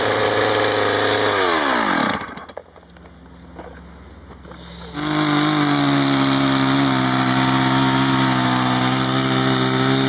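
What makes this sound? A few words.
chainsaw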